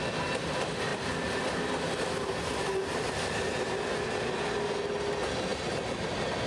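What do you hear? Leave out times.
Freight train cars (boxcars, tank cars and covered hoppers) rolling past: a steady rumble and rattle of steel wheels on the rails, with a faint high tone now and then.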